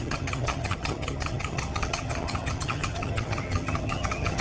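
Hooves of a Colombian trocha horse striking the hard sounding track in its trocha gait, a rapid, very even clatter of hoofbeats.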